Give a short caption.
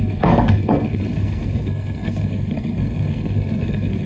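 Kitchen cooking sounds: a wire whisk clinking and knocking against a glass mixing bowl.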